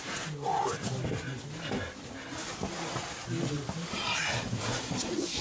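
A caver's breathing and short grunts while crawling through a tight cave passage, with two sharp knocks about one and a half and two and a half seconds in.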